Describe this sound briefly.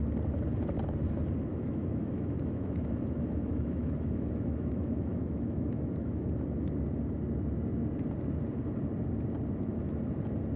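Cabin sound of a 2002 MCI D4000 coach in motion: its Detroit Diesel Series 60 engine gives a steady drone.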